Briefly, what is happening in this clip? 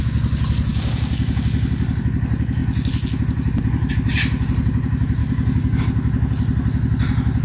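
A small engine idling steadily with a fast, even throb, with a few faint clicks and crackles over it.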